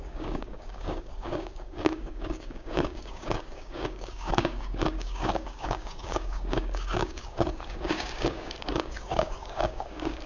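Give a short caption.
Close-up crunching and chewing of mouthfuls of crushed, coloured shaved ice, a dense run of irregular crisp crunches.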